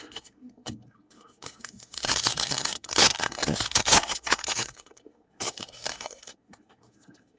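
Foil wrapper of a hockey card pack being torn open and crinkled by hand: a long stretch of crinkling and tearing about two seconds in, then a shorter burst about a second later.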